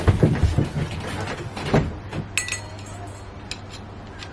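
Bumps and knocks against wooden cabinetry as someone shifts position, clustered in the first two seconds, then a short ringing clink of a metal tool and a few faint clicks as a screwdriver goes to work on a hose clamp.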